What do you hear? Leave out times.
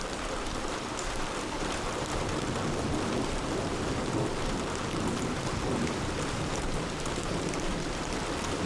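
Steady rain falling through the trees, with single drops striking close by now and then.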